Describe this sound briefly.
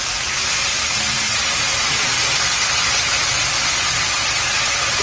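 Sliced onions and whole spices sizzling in hot mustard oil in a wok, with a metal spatula scraping and tapping the pan a few times.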